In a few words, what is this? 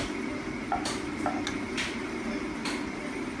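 spoon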